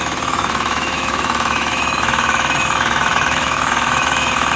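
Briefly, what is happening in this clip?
Compressed air and water blasting out of the discharge hose of a DTH (down-the-hole hammer) well-drilling rig, a loud steady rush, with the rapid chatter of the rig's percussive hammer running underneath.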